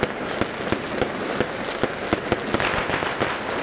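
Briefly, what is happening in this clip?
An aerial fireworks display.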